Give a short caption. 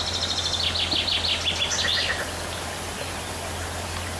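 Outdoor meadow ambience.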